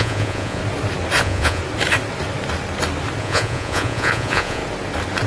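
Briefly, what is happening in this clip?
A metal spoon scraping and tapping against a plate as banana pieces are rolled in breadcrumbs: a handful of short, separate scrapes.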